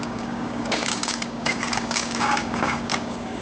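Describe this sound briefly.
Plastic Duplo bricks clicking and clattering as they are handled on a table, in quick irregular knocks over a steady low hum.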